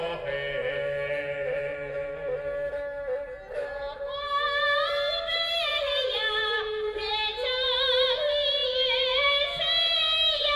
Penglai Park, Shanghai - singing
Walking through the park, A middle-aged are singing, Binaural recording, Zoom H6+ Soundman OKM II
26 November 2013, 16:58